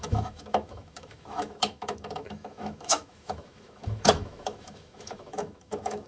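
Irregular clicks, taps and scrapes of a hand tool and wire being worked at a metal electrical box, as the ground wire is stripped and fed in. The sharpest knock comes about four seconds in.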